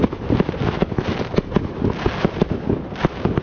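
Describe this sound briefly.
Aerial fireworks display.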